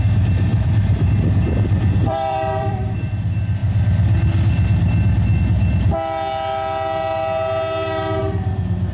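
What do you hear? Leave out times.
Canadian Pacific diesel locomotives approaching a level crossing: a steady low diesel rumble under the ringing of the crossing signal bell.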